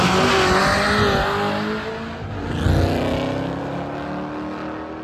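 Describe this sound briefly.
Dodge Challenger SRT Hellcat, a supercharged Hemi V8, and a Cadillac CTS-V drag racing off the line.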